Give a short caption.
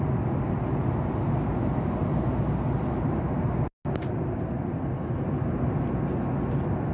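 Steady cabin noise of a Boeing 737 MAX 8 in cruise, heard from inside the cabin: the low roar of its CFM LEAP-1B engines and the airflow, with two brief breaks where the recording is cut.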